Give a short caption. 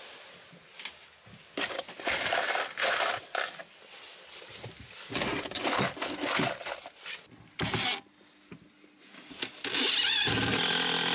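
Cordless drill-driver running in two bursts.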